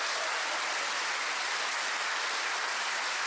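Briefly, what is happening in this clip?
Audience applauding steadily in reaction to a joke's punchline.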